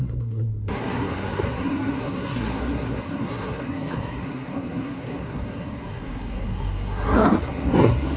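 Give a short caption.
BYD Shark 6 ute working its way over rough off-road ground.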